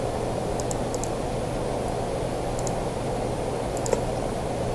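Computer mouse clicking: a few light, sharp clicks, mostly in quick pairs, about a second in, near the middle and about four seconds in, over faint steady background noise.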